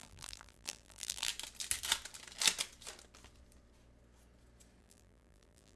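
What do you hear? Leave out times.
Foil wrappers of Panini Prizm basketball card packs being torn open and crinkled by gloved hands, in irregular bursts of crackling.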